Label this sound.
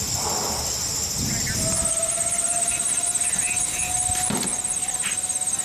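horse hooves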